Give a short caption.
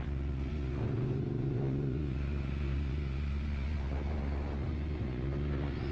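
2017 Triumph Bonneville Bobber's 1200 cc parallel-twin engine through a British Customs Turn Out aftermarket exhaust, riding along a winding road with its note stepping up and down with throttle and gear changes.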